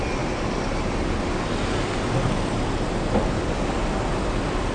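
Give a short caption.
Light street traffic: a steady background rumble of the city with a few cars passing slowly.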